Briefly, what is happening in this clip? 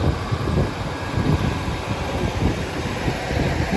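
A train passing.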